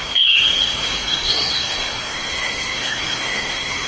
ruthenstrom, drochtersen, birdcalls - vogelstimmen am aussendeich, ruthenstrom drochtersen, mai 2007
Drochtersen, Germany, 28 May